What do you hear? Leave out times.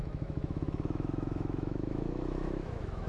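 Motorcycle engine running while riding, its pitch dipping and climbing again several times with throttle and gear changes.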